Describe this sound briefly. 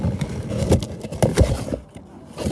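Irregular knocks, thuds and scraping from a cardboard box being handled and broken apart.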